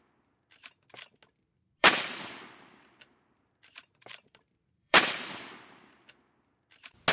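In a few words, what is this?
rifle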